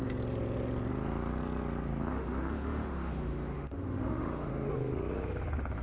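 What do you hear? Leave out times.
Yamaha Ténéré 700's parallel-twin engine running under way on dirt, its revs rising and falling again and again with the throttle.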